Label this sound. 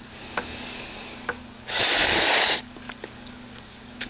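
noodle slurping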